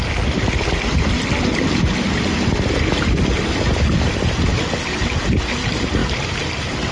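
Shallow pool water sloshing and splashing around wading legs, with a small spout of water running into the pool and a low wind rumble on the microphone.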